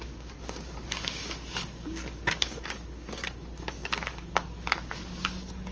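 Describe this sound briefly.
Sheets of paper rustling and crinkling in faint, irregular crackles as a crawling baby presses his hands on them and grabs them.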